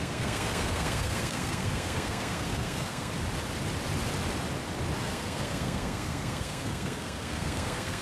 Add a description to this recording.
record by: Alexandros Hadjitimotheou